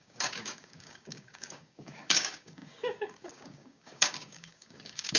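Handling noise: a handful of sharp clicks and knocks, about five, spread out with short quiet gaps between.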